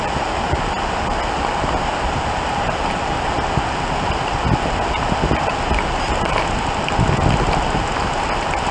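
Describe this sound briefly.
Footsteps plunging through deep snow: uneven soft thuds and crunches from a dog and its walker, over a steady hiss.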